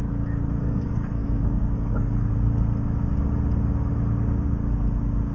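Fire engine's motor running steadily while it drives the pump feeding the bumper nozzle that sprays water, heard from inside the cab as an even low rumble.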